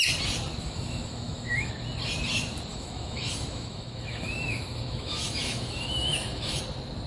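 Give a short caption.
Rainbow lorikeet screeching.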